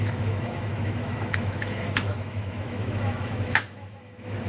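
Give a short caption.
Knife tapping on a plastic cutting board as lemons are sliced.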